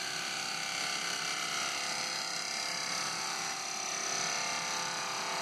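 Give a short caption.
A gouge cutting the inside of a spinning kiln-dried ash bowl on a wood lathe, a steady scraping hiss as shavings come off.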